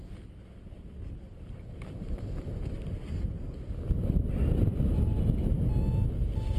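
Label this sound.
wind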